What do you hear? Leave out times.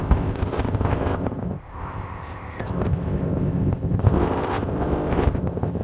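Car driving along a city street, heard from inside the cabin: steady engine, tyre and wind noise.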